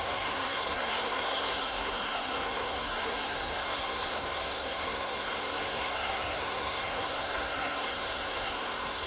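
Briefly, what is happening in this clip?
Handheld hairdryer running steadily, blowing air across wet acrylic paint on a canvas. A thin, steady motor whine sits over the rush of air.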